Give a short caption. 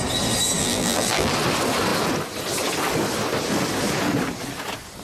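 Heavy truck driven at speed into a high-security crash barrier: loud engine and rolling noise.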